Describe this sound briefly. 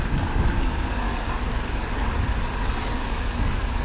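New York City Transit bus engine running and pulling away amid street traffic, a steady low rumble.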